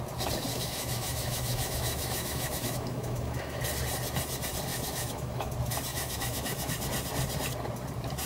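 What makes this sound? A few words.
ink blending tool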